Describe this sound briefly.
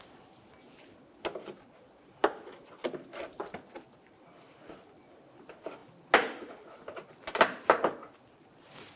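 Plastic push-pin clips being pried out of a Ford Fusion's plastic front inner fender liner with a trim tool, and the liner being worked loose: irregular clicks, snaps and plastic rustling.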